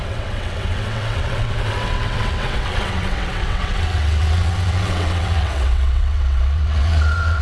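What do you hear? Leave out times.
John Deere wheel loader's diesel engine working in deep snow, revving up and down as it pushes and shifts direction.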